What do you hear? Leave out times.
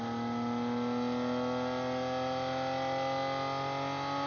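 A Spec E30 BMW race car's straight-six engine pulls under load on a chassis dyno.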